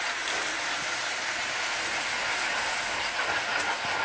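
Pineapple juice boiling hard in a pan of melted brown sugar: a steady sizzling, bubbling hiss as a wooden spoon stirs it.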